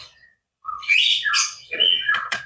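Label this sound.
songbird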